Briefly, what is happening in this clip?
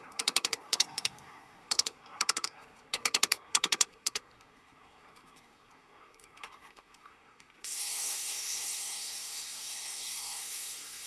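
Hammer blows on the joints of a teak window frame, struck in quick runs of sharp knocks.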